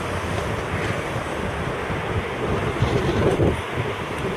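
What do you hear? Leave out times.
BMW R1150R's flat-twin engine running on the road as the bike is ridden past, mixed with road traffic and wind on the microphone.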